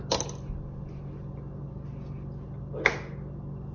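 Two sharp finger snaps about three seconds apart, over a steady low hum.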